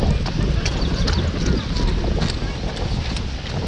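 Running footsteps on wet asphalt as a runner passes: a string of short, sharp footfalls over a steady low rumble.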